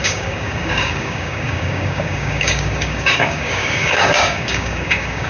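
Chopsticks and a spoon clinking and scraping against a bowl of instant noodles during eating, with a louder clatter a little past three and a half seconds in, over a low steady hum.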